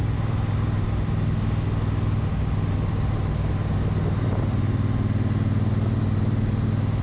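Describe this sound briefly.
A motor vehicle's engine running at a steady speed, a constant low drone with a haze of driving noise that hardly changes.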